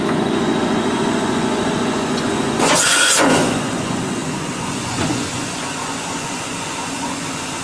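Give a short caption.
Brother TC31-A CNC drill-and-tap machine running a program.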